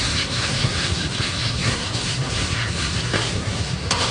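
Singed fur being scraped off a torched goat carcass's skin: a steady, rough rubbing and rasping of many quick strokes.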